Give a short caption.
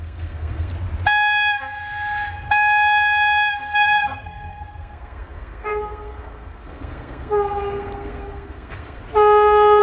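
Railway locomotive horns sounding a string of blasts that differ in pitch.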